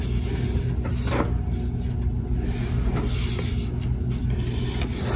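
Baseball cards being handled and slid aside on a playmat: a few soft rustles and scrapes, about one, two and a half, three and five seconds in, over a steady low hum.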